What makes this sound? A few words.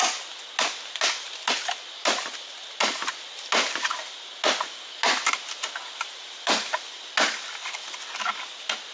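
wood chopping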